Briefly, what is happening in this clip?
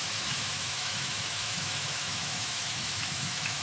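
Diced ham and garlic sizzling steadily in hot oil in a metal wok.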